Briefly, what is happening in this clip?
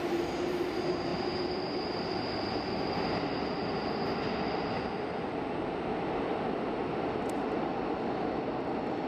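JR 205-series electric commuter train pulling out of an underground station: a motor whine rising steadily in pitch as it accelerates, over a growing rumble of wheels on rail, echoing in the tunnel.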